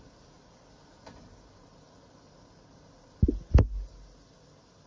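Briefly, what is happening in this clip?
Tomato-and-pepper sauce frying and simmering in a pot with a steady low hiss, while a spoon stirs it and knocks against the pot now and then.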